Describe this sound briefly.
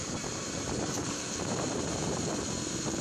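Kawasaki KLX300SM supermoto's single-cylinder engine running steadily.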